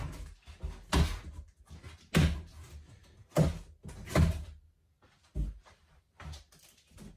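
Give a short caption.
Cardboard packaging being handled and pulled out of a bicycle shipping box: irregular knocks, thumps and rustling.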